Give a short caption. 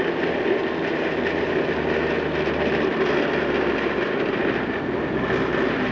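Armoured vehicles driving past.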